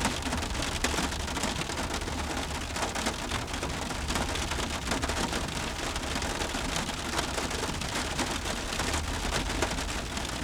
Sound effects > Natural elements and explosions
rain variations on car 2
Raining on a car, but you are inside! the car is a Peugeot 407 recorded with a pair of clippy em172 recorded on zoom F3 France, dec 2025
car, drops, field-recording, inside, rain, raindrops, raining, vehicule, water, weather